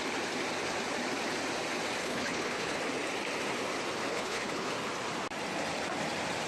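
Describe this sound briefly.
Water pouring from a pipe into a glass fish tank, a steady splashing on the water surface.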